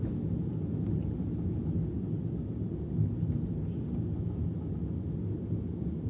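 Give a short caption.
Steady low rumble of a vehicle driving, the engine and road noise heard from inside the cabin, with a few sharp knocks and rattles.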